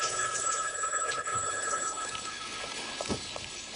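Desk telephone ringing, one long ring of about three seconds, followed by a sharp thump a little after three seconds in.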